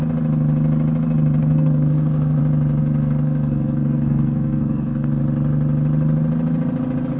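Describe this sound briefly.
International 9400 heavy truck's diesel engine running steadily under load, heard from inside the cab.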